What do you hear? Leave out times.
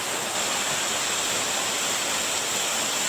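Small waterfall pouring down a rock face, a steady, loud rush of falling water.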